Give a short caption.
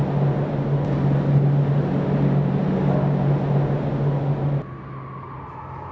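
Steady low mechanical hum with a rushing noise over it.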